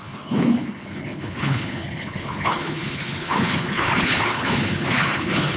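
Metal frame parts being handled: a dull knock about half a second in, then a run of scrapes, rustles and light knocks as a grey steel bar is picked up and moved into place.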